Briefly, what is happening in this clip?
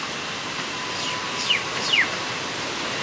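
Steady high outdoor hiss, with a bird giving quick, sharp falling chirps.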